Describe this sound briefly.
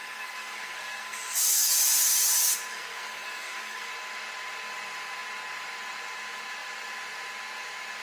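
TOS FN20 milling machine, CNC-driven, running steadily as it mills a flange, a whine of several steady tones. Two loud bursts of hiss come over it.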